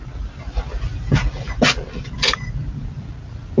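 About four short, sharp clicks spread unevenly over a few seconds, over a faint low hum.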